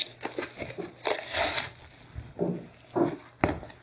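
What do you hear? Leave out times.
A spatula scraping and clinking against a bowl as buttercream is loaded into a plastic piping bag, in irregular scrapes and taps.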